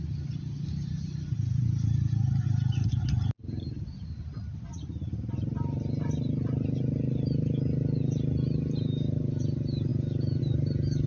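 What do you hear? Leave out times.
Small birds chirping over a steady low motor hum.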